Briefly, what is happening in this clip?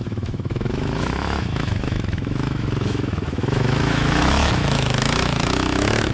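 Yamaha Ténéré trail motorcycle riding up a dirt track and passing close by, its engine pitch rising and falling as the rider works the throttle.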